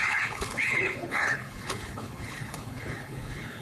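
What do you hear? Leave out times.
A crow cawing.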